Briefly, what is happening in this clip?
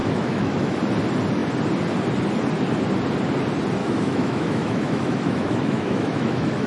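Waterfall: water pouring down in a steady, unbroken rush that never changes.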